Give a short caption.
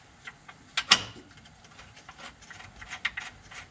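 Air hammer with a long punch rod hammering on the differential mount to drive out a bushing collar.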